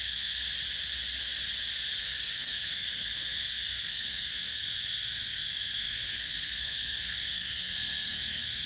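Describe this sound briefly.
Steady, unbroken chorus of insects in the forest trees: a high shrill drone that holds at the same level throughout.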